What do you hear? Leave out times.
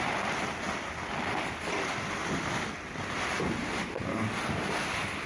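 Plastic bags rustling and crinkling as a bundle wrapped in clear plastic is pulled out of a black garbage bag.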